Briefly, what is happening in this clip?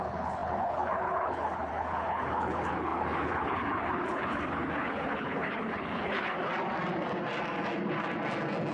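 F-16 fighter jet's engine roaring continuously as it flies display manoeuvres overhead, with a sweeping, swirling tone as its distance changes.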